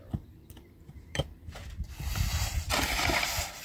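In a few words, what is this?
trowel and shovel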